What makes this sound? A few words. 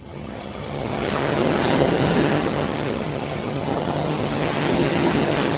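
rushing noise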